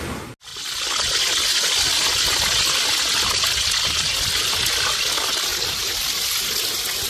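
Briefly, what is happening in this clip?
Water rushing steadily over rocks in a stream.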